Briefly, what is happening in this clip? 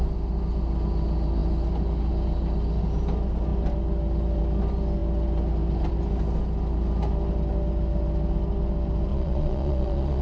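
John Deere 200LC excavator's diesel engine running steadily under load, heard inside the cab, with a hydraulic whine that comes and goes as the boom and bucket move.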